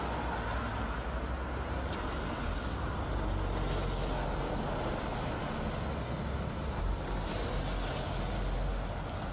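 Road traffic noise: a steady rumble of engines and tyres, growing heavier from about two and a half seconds in until near the end.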